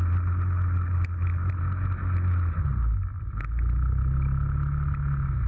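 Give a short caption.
Yamaha Rhino 660 side-by-side's single-cylinder engine running hard, picked up by the hood-mounted camera.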